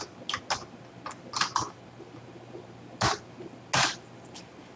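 Computer keyboard typing: a quick run of keystrokes in the first two seconds, then two louder separate clicks about three and four seconds in.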